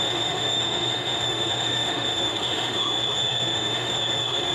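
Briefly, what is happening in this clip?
Lathe tool cutting a snap ring groove in a 1¼-inch stainless steel pin under power feed at 235 RPM, with coolant on the cut: a steady high-pitched tone over the running lathe, growing slightly louder.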